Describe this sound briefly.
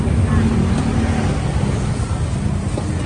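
Street traffic of cars and motorcycles going by, a continuous low engine noise, with people's voices in the background.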